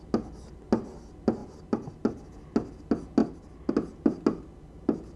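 A stylus handwriting on a tablet surface: a string of short, faint taps and scratches, about three a second, as the letters are written.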